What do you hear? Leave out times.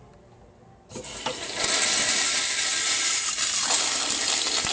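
Commercial toilet with a chrome lever flushometer valve flushing.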